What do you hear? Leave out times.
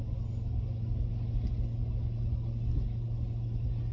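Steady low drone of a vehicle's engine and road rumble heard from inside the cab, an even hum that holds the same pitch throughout.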